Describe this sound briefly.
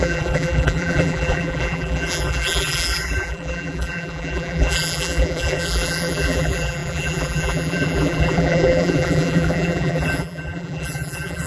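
Metra push-pull commuter train approaching cab car first: its horn sounds a chord in three blasts, the third the longest.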